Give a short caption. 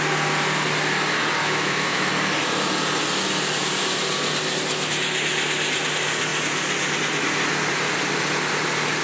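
A C.B. Hay bean harvester threshing black-eyed beans behind a tractor: a steady, loud mechanical din with a low engine hum under a dense rushing hiss of the threshing and cleaning works.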